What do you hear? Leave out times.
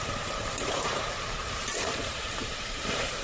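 Chicken curry sizzling in a steel kadai, a steady hiss.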